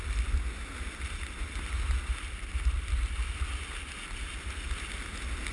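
Wind rushing over the microphone of a skier's camera on the way downhill, a gusty low rumble, with a steady hiss of skis sliding on snow.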